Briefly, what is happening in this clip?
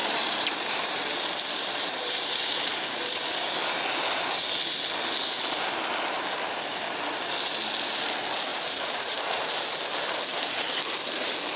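Meat and vegetables sizzling on a grill plate over a portable gas canister stove: a steady, fairly loud sizzling hiss.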